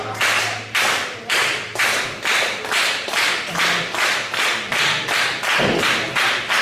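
Small crowd clapping in unison, a steady beat of about two and a half claps a second, with a dull thud about five and a half seconds in.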